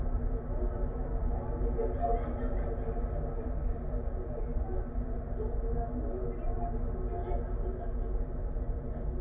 Tallinn, Baltijaam railside fence - Tallinn, Baltijaam railside fence (recorded w/ kessu karu)
hidden sounds, resonance inside two sections of a metal fence along tracks at Tallinns main train station